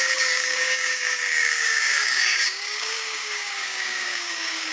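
Electric angle grinder grinding metal while trimming a newly pressed-in injector sleeve flush with the face of a D110 tractor cylinder head. About two and a half seconds in, the grinding noise stops and the grinder keeps running with its pitch slowly falling.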